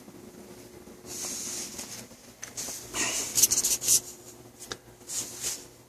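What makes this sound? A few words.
rustling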